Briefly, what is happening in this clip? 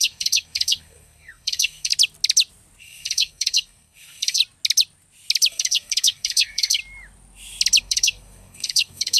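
Bar-winged prinia (ciblek) calling.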